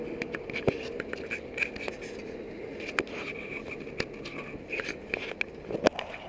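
Handling noise on an action camera: scrapes and scattered sharp clicks of fingers and the frame's lid against the camera housing as the lid is opened, over a steady hiss.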